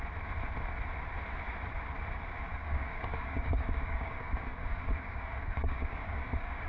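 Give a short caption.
Steady rush of wind and tyre noise picked up by a camera on a road bike's handlebars while riding on pavement, with a few sharp knocks from bumps jolting the bike.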